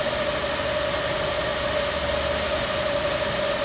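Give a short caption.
TIG welding arc burning steadily on thin stainless steel as a bead is run along the outside corner of a joint: an even, continuous hiss with a constant mid-pitched tone under it.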